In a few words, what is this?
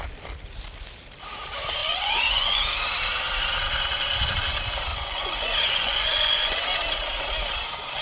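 electric motor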